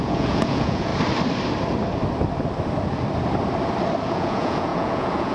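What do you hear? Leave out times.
Storm-driven ocean waves surging and breaking against a seawall and rocks, with strong wind buffeting the microphone. The noise is loud and steady, swelling slightly as waves break.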